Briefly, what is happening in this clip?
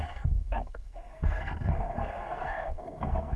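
Muffled rush of flowing river water heard through an underwater camera's housing, with irregular low thuds and knocks from the current buffeting the housing.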